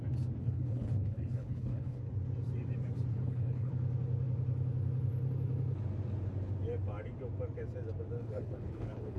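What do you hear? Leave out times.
Steady low drone of a heavy truck's engine and road noise, heard from inside the cab while cruising on a highway.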